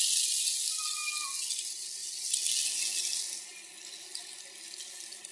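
Gusting wind, heard as a rustling hiss of blown petals and foliage. It dies down about three and a half seconds in, leaving a faint hiss with a few light ticks.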